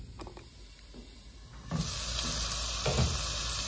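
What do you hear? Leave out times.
A few clinks as pieces of green chilli, garlic and coconut drop into a stainless-steel grinder jar.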